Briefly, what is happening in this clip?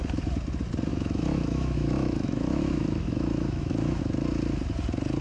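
ATV engine running steadily while riding a trail, with frequent short knocks and rattles from the machine going over rough ground.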